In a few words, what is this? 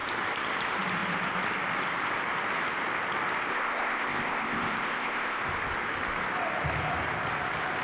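applause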